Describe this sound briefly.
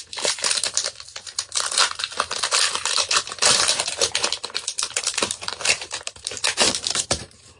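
Foil Pokémon trading-card booster pack wrapper being torn open and crinkled by hand.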